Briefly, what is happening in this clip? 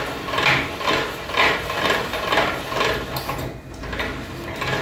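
Hand-cranked Imperia pasta machine turning, its cutter rollers slicing a sheet of dough into thin noodle strands.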